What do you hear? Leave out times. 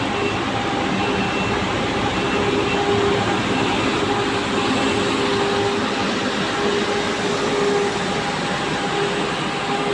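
Heavy diesel machinery running inside a rock tunnel.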